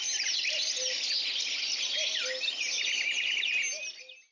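A dense chorus of many birds singing at once: overlapping chirps, whistles and trills, with a fast rattling trill in the middle. It fades out near the end.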